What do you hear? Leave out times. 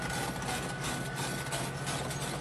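Mini excavator's diesel engine running steadily at idle.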